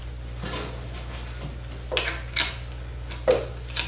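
Handling noise of fuel pickup parts being picked up and moved around on a workbench: several short, sharp knocks and clatters, over a steady low hum.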